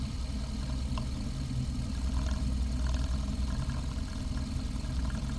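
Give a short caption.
Cessna 170's six-cylinder air-cooled Continental engine and propeller running steadily at low taxi power, a deep even drone.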